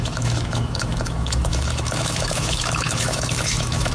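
Thick tomato paste simmering in a saucepan, bubbling with many small irregular pops and plops over a low steady hum. Near the end, lemon juice is squeezed and drips into the pot.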